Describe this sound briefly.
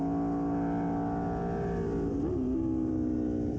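Aprilia Tuono V4 1100 motorcycle's V4 engine revving up and backing off over and over.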